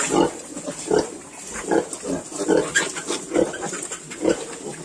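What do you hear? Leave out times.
Yorkshire piglets squealing loudly and repeatedly, with short high cries one after another.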